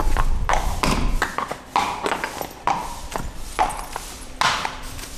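Hooves of a sedated pony being led, uneven clip-clopping steps, about two a second.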